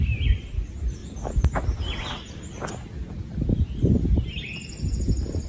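Wild birds chirping in short separate calls, with a rapid high trill near the end, over scattered soft low thumps.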